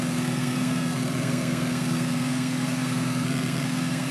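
Toyota 3RZ-FE 2.7-litre four-cylinder engine with a TRD Eaton M62 supercharger idling steadily with no load, running as it should now that the vacuum leak has been fixed.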